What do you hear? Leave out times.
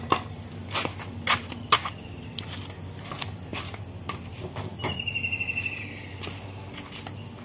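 Footsteps and shuffles in rubber slides on a concrete floor, with scattered sharp clicks and knocks.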